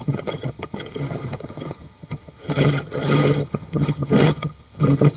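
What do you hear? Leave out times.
Handling noise from a handheld camera being swung about: fabric rustling, scraping and small knocks against the microphone.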